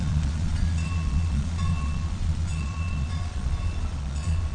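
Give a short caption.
Wind chimes tinkling: single metal tones at several different pitches struck at irregular moments, each ringing briefly, over a steady low rumble.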